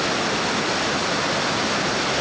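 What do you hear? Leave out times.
A loud, steady rushing noise, even from low to very high pitch and unchanging throughout, which sets in and stops abruptly.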